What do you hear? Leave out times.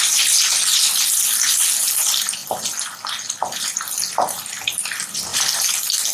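Onions and ginger-garlic paste sizzling in hot oil in a metal karahi, stirred with a wooden spatula that scrapes and knocks against the pan now and then.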